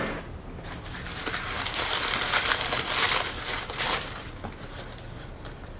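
Paper food wrapper crinkling and rustling as a wrapped chicken sandwich is handled and opened. It starts about a second in, is loudest near the middle and fades out after about three and a half seconds.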